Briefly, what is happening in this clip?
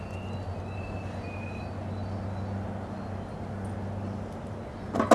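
Outdoor background.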